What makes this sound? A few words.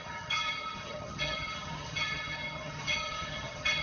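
locomotive bell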